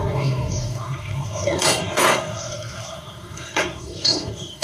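Sharp metal clinks and knocks, about five in all, from handling the parts of a handheld electric planer during blade removal and setting them down on a workbench.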